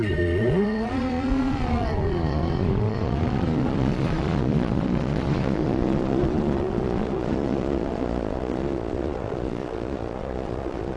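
BMW S1000RR superbike's inline-four engine heard from on board: revved in quick blips at the start line, then launched about two and a half seconds in, its pitch climbing steadily as it accelerates hard.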